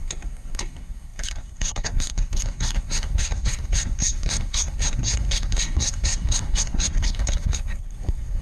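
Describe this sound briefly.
Quarter-inch-drive ratchet clicking as a 13 mm radiator mounting bolt is backed out. A knock and a few single clicks come first.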